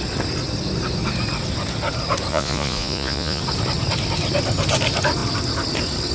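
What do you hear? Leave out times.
A steady high chorus of insects trilling, with a dog panting as it walks on a leash and scattered light steps and clicks on the paved path.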